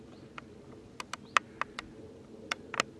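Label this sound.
clicks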